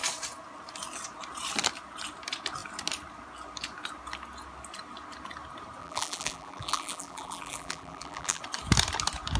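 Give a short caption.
Crispy seaweed snack sheet crackling and crunching as it is bent and broken apart, in two dense bursts with scattered small crackles between them.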